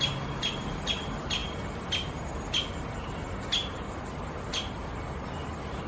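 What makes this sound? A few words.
woodpecker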